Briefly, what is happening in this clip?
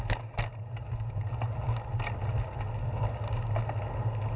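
Bicycle riding along a paved path, heard through a handlebar-mounted GoPro Hero 4: a steady low rumble of wind and road vibration.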